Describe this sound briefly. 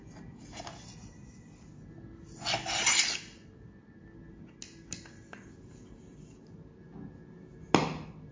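Sharp metallic clicks and clinks from the aluminium case and steel bits of a precision screwdriver set being handled.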